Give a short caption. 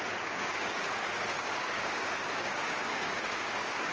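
Audience applauding in a concert hall: dense, steady clapping.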